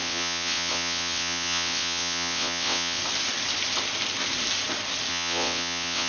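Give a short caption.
Raw sliced beef and onion sizzling steadily as they start to fry in a non-stick frying pan, stirred with wooden cooking chopsticks that tick against the pan now and then.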